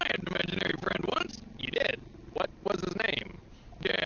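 Voices speaking from a film soundtrack, with a low steady hum under the voices for the first second or two.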